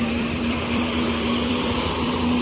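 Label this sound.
jet ski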